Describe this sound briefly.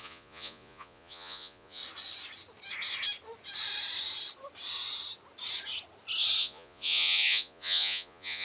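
Rat squealing over and over while caught in a cat's jaws.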